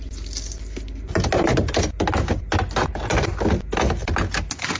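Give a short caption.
Frozen cubes and ice clinking and clattering into clear plastic freezer bins, set in with metal tongs: a run of sharp clicks and knocks.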